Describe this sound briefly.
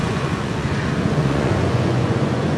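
Street traffic with a motorbike engine running as it rides past.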